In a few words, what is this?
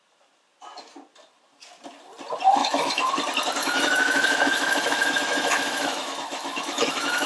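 sewing machine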